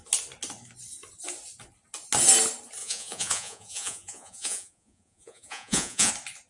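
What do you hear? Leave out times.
Clear plastic clamshell food container being handled and pressed at the lid, crackling and clicking.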